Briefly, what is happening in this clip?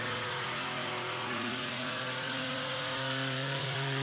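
Holden Commodore's engine held at high revs during a burnout, over the hiss of the spinning rear tyres.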